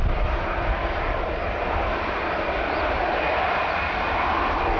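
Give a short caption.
Jet airliner engines running close by: a loud, steady roar with a deep rumble and high whining tones that shift slowly in pitch.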